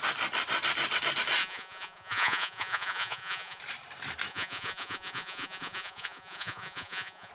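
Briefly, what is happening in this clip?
Abrasive paper rubbed back and forth over the wire legs of a light-dependent resistor, cleaning them so they will take solder.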